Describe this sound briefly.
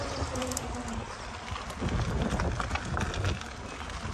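Wind buffeting the microphone and a low rumble from riding an electric unicycle over a gravel trail.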